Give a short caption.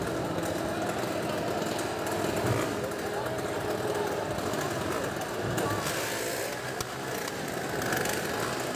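Several motorcycle engines running steadily in a well-of-death drum, under a crowd's voices.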